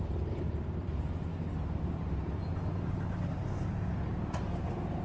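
An engine running steadily nearby, an even low hum, with a sharp click about four seconds in.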